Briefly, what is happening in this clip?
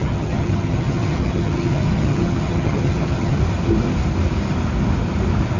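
Water rushing through an artificial standing surf wave: a deep, steady rush of churning whitewater as a surfer rides it.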